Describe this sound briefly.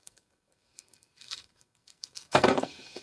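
Foil wrapper of a Cadbury Creme Egg being worked open by hand: quiet crinkling and rustling.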